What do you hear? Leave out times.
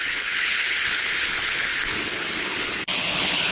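Plasma cutting torch on a profile cutting machine cutting steel plate: a steady, loud hiss from the air plasma arc.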